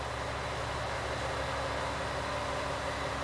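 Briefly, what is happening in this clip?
A train standing at a station platform, idling with a steady low engine drone.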